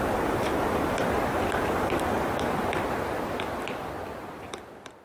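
A woodpecker making short, sharp clicks at irregular intervals, about two or three a second, over a steady background hiss. The sound fades out near the end.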